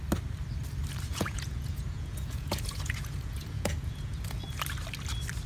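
Small raw fish handled in a shallow metal wok with a little water: wet squishes and drips, with about four sharp taps, over a steady low rumble.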